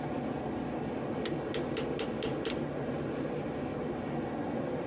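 Hand hammer striking a cold chisel to cut teeth into a 1075 steel bar held in a vise: six quick sharp strikes, about five a second, starting about one and a half seconds in, over a steady background noise.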